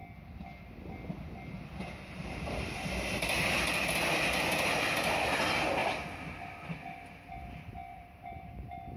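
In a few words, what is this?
level crossing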